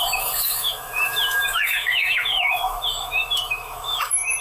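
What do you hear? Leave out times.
Wild songbirds singing in repeated quick phrases of high chirping notes.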